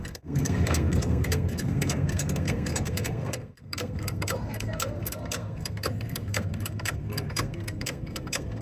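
Fast metallic clicking and tapping of hand tools on a truck axle and hydraulic bottle jack, over a steady low engine hum.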